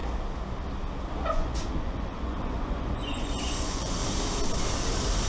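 An outdoor tap is opened about two-thirds of the way in: a brief squeak, then a steady high hiss of water rushing into the garden hose that feeds the test tube.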